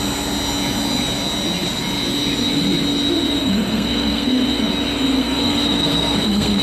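Weiler Omni V220 industrial meat grinder running on its electric motors and gear drive: a steady machine hum with a thin, constant high-pitched whine over it, growing slightly louder toward the end.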